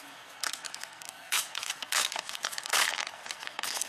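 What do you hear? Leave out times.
Clear plastic sleeve and card album packaging crinkling and crackling as they are handled.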